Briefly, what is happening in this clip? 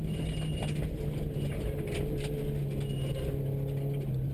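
Subaru rally car heard from inside the cabin, its engine running at a steady pitch that sinks slightly as it drives on a gravel road, over a gritty rumble of tyres on gravel with scattered clicks and rattles.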